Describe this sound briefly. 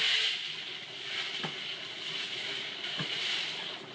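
Wetted pyrotechnic stars sliding as a mass against the wall of a turning polished stainless steel star-roller drum: a steady rubbing scrape.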